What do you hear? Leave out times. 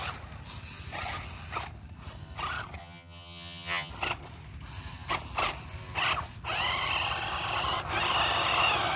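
Toy RC rock crawlers' small electric motors and plastic gearboxes whining as they drive through loose sand.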